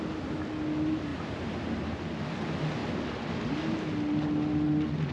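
Water-ride rapids rushing and churning around a round river raft, a steady loud wash of moving water. Twice a drawn-out tone rises and then holds level for about a second and a half, once at the start and again about three and a half seconds in.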